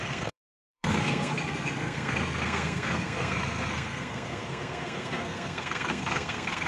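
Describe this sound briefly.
Sonalika 47 tractor's diesel engine running steadily as the tractor drives, heard close up from on board.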